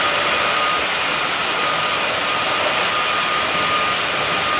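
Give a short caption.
Keikyu 1700 series electric train running at speed, heard from inside the car.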